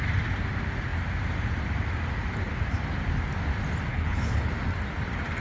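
Steady low rumble of outdoor background noise, with no distinct events.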